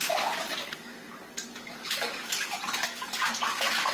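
Baby splashing with her hands in water in a small plastic infant bathtub: irregular splashes, more frequent in the second half.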